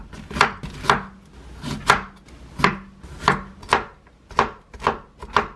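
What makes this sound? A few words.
knife chopping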